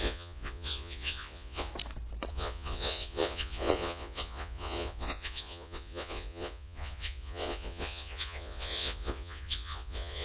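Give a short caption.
Close-miked eating: a person slurping and chewing thick, sauce-coated rice noodles, with many quick, irregular mouth clicks over a steady low hum.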